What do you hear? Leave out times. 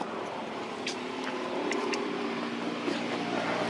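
A motor vehicle's engine passing nearby.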